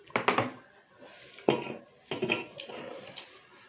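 Close eating sounds: wet chewing and lip-smacking of goat meat and finger-millet dhindo, with several sharp smacks in the first three seconds.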